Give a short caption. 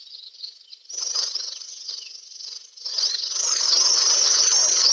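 Many small birds chirping.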